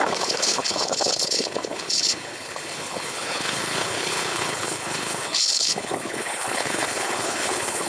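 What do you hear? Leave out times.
A 150 cc motorcycle engine running at low speed as the bike rolls slowly over wet gravel.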